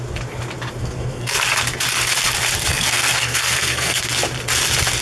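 Small plastic bags of diamond-painting drills crinkling and rustling as hands shuffle and spread them out. The crinkling starts suddenly about one and a half seconds in and keeps going.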